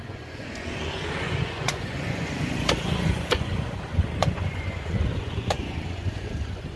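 Machete chopping the husk of a green coconut: about seven sharp strikes, spaced unevenly, over a low steady rumble.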